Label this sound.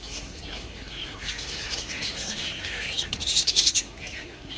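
budgerigar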